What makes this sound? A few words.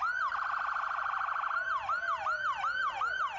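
siren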